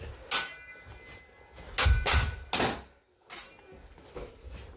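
Steel sparring swords clashing: a ringing clash about half a second in, a quick run of three hard clashes about two seconds in with low thuds beneath them, and a lighter clash a second later.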